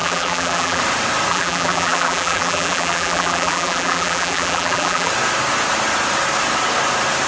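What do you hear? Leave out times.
R142 subway train running on elevated track.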